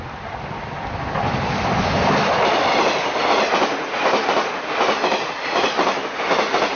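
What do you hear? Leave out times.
JNR 485-series bonnet-nose limited express electric train passing at speed.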